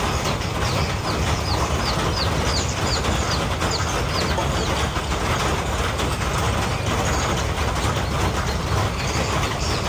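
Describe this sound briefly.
Steady outdoor noise like a rushing hiss.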